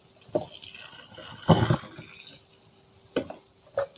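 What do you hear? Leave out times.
Ground rice mixed with milk poured from a blender jar into a pot of hot milk: a faint splashing pour with a few short knocks of the jar.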